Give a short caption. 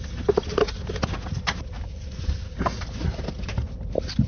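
Cardboard being handled and shifted on a concrete floor, with scattered light taps, rustles and the scratch of a felt-tip marker tracing a template, over a steady low rumble.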